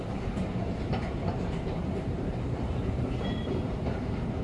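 New York City Subway 7 train running along the track: a steady low rumble with scattered clicks of the wheels over rail joints. A brief high tone sounds about three and a half seconds in.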